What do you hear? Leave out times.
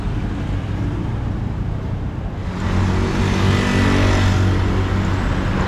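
Road traffic.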